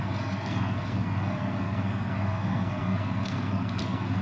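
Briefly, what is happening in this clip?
A steady low hum throughout.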